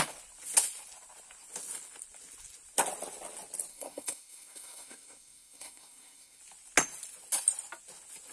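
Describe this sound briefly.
Hammer striking stone in a quarry: a dozen or so sharp, ringing knocks of metal on rock at uneven intervals, with short pauses between them.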